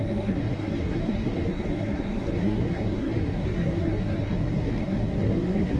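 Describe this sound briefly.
Boeing 767-300ER's jet engines running at taxi power, heard from inside the cabin as a steady drone with a faint high whine over it.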